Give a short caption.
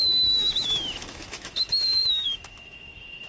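Domestic pigeons cooing in courtship.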